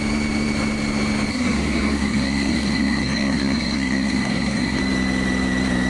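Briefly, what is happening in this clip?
Triumph Daytona 675R's inline three-cylinder engine running steadily under way.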